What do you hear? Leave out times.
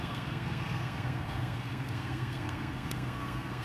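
A vehicle's reversing beeper sounding in a steady series of short beeps over a low, steady engine hum.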